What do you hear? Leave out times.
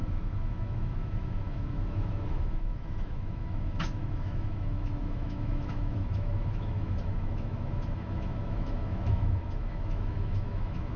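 CAF Urbos 100 tram at a stop.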